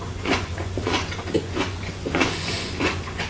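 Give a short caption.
A person chewing a mouthful of grilled bell pepper close to the microphone.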